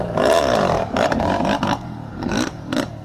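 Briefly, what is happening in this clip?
Several enduro dirt-bike engines revving and riding past, their pitch climbing and falling as the throttles open and close. The bikes overlap, and the sound surges louder several times as one comes close.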